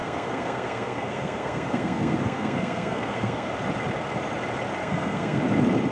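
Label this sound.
fire engine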